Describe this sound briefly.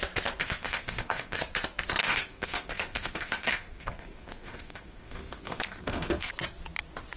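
A tarot deck shuffled by hand.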